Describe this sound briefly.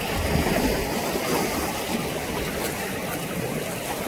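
Choppy sea water washing and lapping, with wind blowing on the microphone.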